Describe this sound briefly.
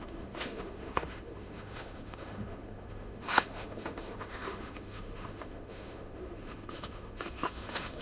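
Hands handling a cardboard box and the plastic wrapping inside it: scattered taps, clicks and rustling.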